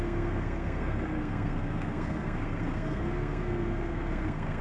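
New Holland backhoe loader's diesel engine and hydraulics running steadily while digging, heard from inside the cab: a constant low drone with a whine that dips and rises in pitch a few times.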